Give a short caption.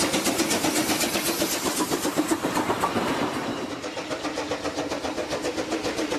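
HO-scale model trains running on the layout.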